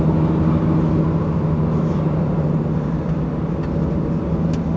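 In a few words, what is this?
bus engine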